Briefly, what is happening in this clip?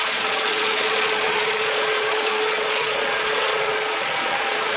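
ILIFE W90 cordless upright wet-dry vacuum running in dry mode, with no water fed to the roller: a steady motor whine over rushing air.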